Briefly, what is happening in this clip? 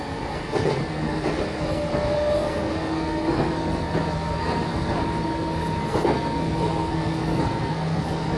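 Interior running sound of a Meitetsu Bisai Line electric train. The traction motors hum in several tones that slowly rise in pitch as the train gathers speed.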